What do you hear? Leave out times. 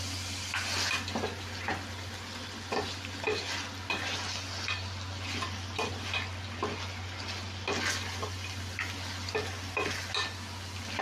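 A wooden spoon stirring whole prawns and mussels in their shells through a sauce in a stainless steel pan: irregular clacks and knocks as shells hit each other and the pan, over a low sizzle from the pan. A low steady hum runs underneath.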